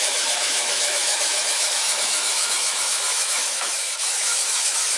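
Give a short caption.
A pad rubbed by hand over a wooden vanity top, working in a bleach-based stain remover to lift a stain.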